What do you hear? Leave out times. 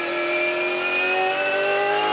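V8 engine of a Ford Mustang Supercar at racing speed.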